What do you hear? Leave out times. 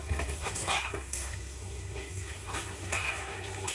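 Flat metal spatula scraping and knocking irregularly against an iron kadai (wok) while stir-frying capsicum strips, over a light sizzle of frying.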